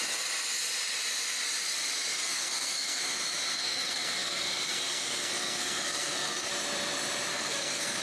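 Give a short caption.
Turbofan jet engines of a Boeing 757 (the US Air Force C-32) running on the apron.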